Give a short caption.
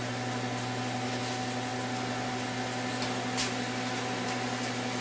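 Ninja Foodi running in air-crisp mode with the lid closed.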